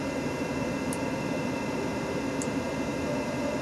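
Steady hum and hiss of running computer equipment, with a few thin steady whines. Two faint short ticks come about one and two and a half seconds in.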